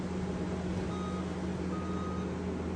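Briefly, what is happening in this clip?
Case SV340 skid steer's diesel engine running steadily under load while it works a grapple through manure.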